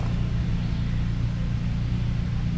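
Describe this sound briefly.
A steady low hum with faint, indistinct murmuring over it.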